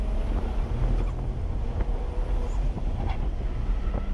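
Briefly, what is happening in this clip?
Single-turbo BMW 335i's straight-six engine running on track at speed.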